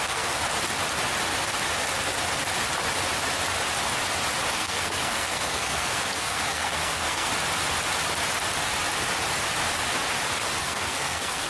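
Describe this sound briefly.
Steady rain.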